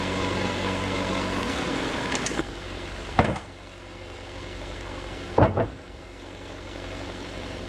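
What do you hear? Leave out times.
Portable band sawmill cutting through an oak log, its engine running under load with the hiss of the blade in the wood.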